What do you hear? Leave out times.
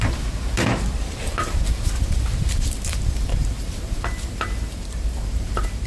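Knife chopping on a cutting board.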